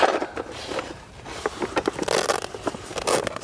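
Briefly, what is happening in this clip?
Rustling and scraping of a canvas pouch being handled as a frying pan and metal plate are packed into it, with many small clicks and knocks.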